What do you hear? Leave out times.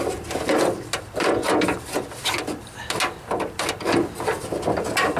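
Irregular metallic clicks, clacks and scraping from a door latch and its linkage rods being worked loose inside a Jeep Wrangler YJ half door, the rods snagging on the latch as it is wiggled.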